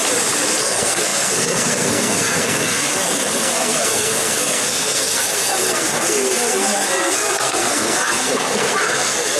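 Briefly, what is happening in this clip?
Small industrial tank steam locomotive standing and hissing steam steadily, with a few short knocks and murmured voices over it.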